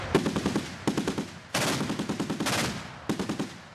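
Automatic weapons fire: several bursts of rapid shots in quick succession, the live fire of a battle-inoculation exercise. The bursts stop shortly before the end.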